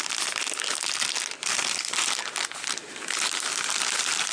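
Thin clear plastic bag crinkling and rustling as it is opened and handled, with brief lulls about one and a half seconds in and around three seconds in.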